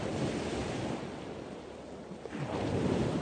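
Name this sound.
water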